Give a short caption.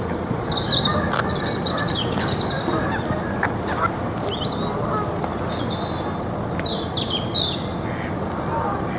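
Birds calling.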